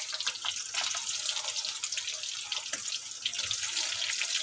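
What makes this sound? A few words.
frying food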